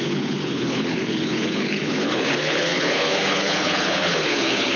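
A pack of 500 cc single-cylinder methanol-burning speedway motorcycles accelerating hard together off the start line, engines at full revs. Their pitch rises and then falls away about four seconds in.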